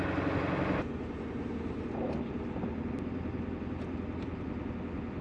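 Ford F-350 Power Stroke diesel truck engine running steadily at low speed. The sound changes abruptly about half a second in.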